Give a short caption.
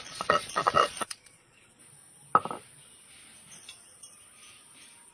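Stone roller knocking and crushing garlic cloves on a flat stone grinding slab (sil-batta).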